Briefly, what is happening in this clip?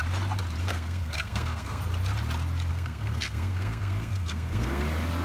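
John Deere 2555 tractor's diesel engine running while pulling a disc harrow.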